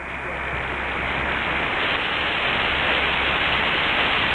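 Static hiss from a web-based software-defined radio receiving AM on 1680 kHz in the medium-wave band, with no clear station audio above the noise. About two seconds in the hiss turns brighter and reaches higher as the receive bandwidth is widened.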